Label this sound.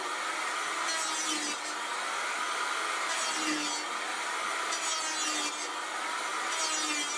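power planer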